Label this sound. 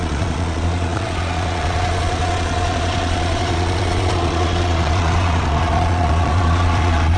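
truck engine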